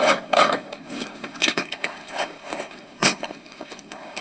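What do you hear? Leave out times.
Hands fitting parts on a motorcycle frame: scattered clicks, knocks and scraping, with a few sharp clacks.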